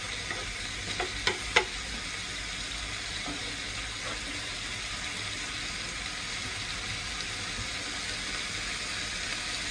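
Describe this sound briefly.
Buffalo meat sizzling as it stir-fries in a frying pan.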